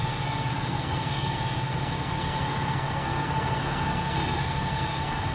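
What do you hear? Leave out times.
Steady hum of idling emergency-vehicle engines.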